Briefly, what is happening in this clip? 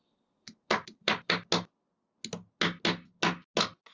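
Small magnetic balls clicking and snapping against each other as they are placed and joined, in quick irregular runs of sharp clicks with brief pauses and softer rustling between them.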